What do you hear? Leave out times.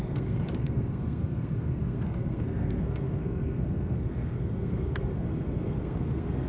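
Airliner cabin noise heard at a window seat beside the wing engine: a steady, even low rumble of jet engine and airflow during the descent to landing.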